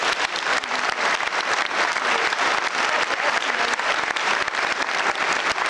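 Audience applauding: many hands clapping together at a steady level. The applause starts right after a line of the speech and does not let up.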